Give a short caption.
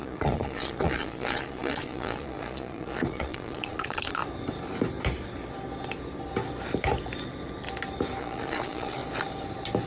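Wooden spoon stirring a thick peanut sauce in a pot.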